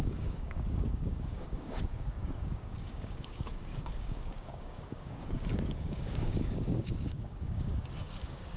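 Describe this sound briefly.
Steady hiss of a shallow creek running over gravel.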